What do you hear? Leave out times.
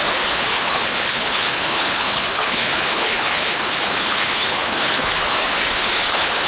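Steady rain falling, an even hiss with scattered louder drops.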